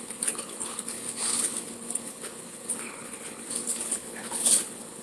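People chewing and crunching tortilla chips topped with melted cheese: soft, scattered crunches, with a louder crunch about four and a half seconds in.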